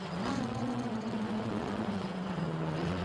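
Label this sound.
drone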